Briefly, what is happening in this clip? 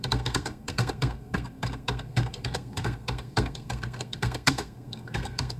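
Typing on a computer keyboard: quick, irregular keystrokes as a line of code is typed.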